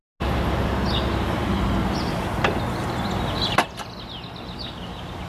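Outdoor background: a steady low rumble with a couple of sharp clicks. After the second click, a little past three and a half seconds in, it turns quieter with birds chirping.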